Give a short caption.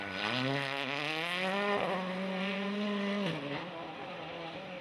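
Rally car engines revving hard, the revs climbing and dropping again and again through gear changes and slides, with fast throttle blips while a car spins on the spot; tyres squealing.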